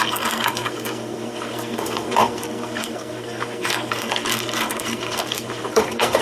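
Wire whisk stirring egg yolks and milk in a bowl, giving faint scattered clicks and taps, with a run of louder taps about six seconds in. A steady low hum sits underneath.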